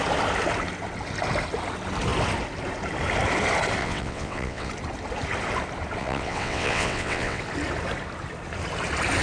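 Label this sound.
lake waves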